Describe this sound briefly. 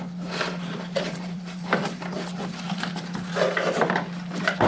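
Metal tools and parts being handled during repair work: an irregular run of clinks, taps and knocks.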